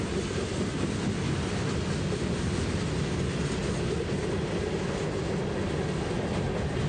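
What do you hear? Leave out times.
Freight train rolling past at steady speed: a loud, continuous rolling noise of the rail cars, with wheels clicking over the rail joints.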